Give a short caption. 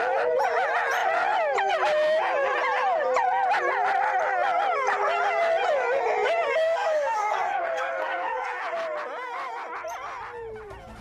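A pack of wolves howling in chorus. A few long, steady howls come first.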